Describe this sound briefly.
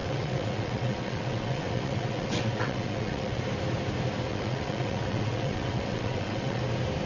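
Steady hum of a motor-driven fan, constant throughout.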